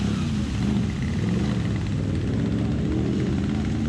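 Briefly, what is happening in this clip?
ATV engine running under load and revving, its pitch rising and falling.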